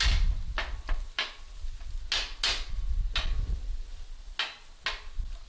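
Metal spatula chopping and scraping ground beef against the steel top of a Blackstone griddle: about nine sharp, irregular clacks, over a steady low rumble.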